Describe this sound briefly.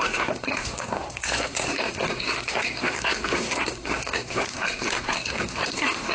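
Close-miked mukbang eating: a person chewing and biting food.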